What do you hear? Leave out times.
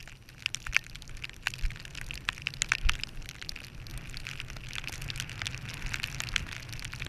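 Skis sliding and scraping over snow: a steady hiss dotted with many small crackles, over a low rumble. A few dull thumps stand out.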